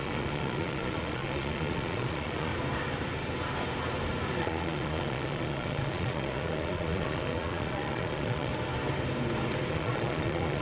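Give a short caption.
Loud, steady din of factory machinery with a constant low hum underneath, unchanging throughout.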